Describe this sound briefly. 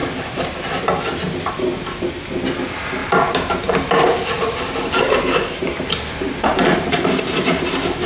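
Irregular clicks, taps and light scrapes of hard plastic and small metal parts as the plastic cover is handled and fitted back onto the arm of a Delta 16-inch variable speed scroll saw.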